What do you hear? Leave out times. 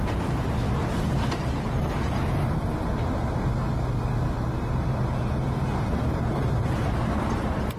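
Wheel loader's diesel engine running steadily as the machine drives over gravel.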